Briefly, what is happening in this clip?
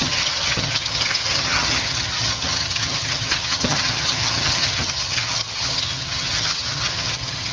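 Cubed raw meat searing in hot oil with fried onions in a nonstick wok: a steady, dense sizzle, with a few faint knocks as a silicone spatula stirs it.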